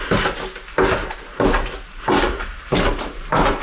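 Footsteps: about six steady, evenly spaced steps, roughly two-thirds of a second apart, each a sharp knock with a short ring in a small room.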